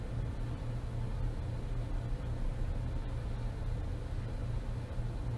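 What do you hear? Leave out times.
Steady low rumble of running machinery, with a few faint light clicks of metal parts being handled.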